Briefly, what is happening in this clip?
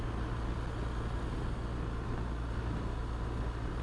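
Motorcycle engine running at a steady speed, with a steady low hum and road and wind noise.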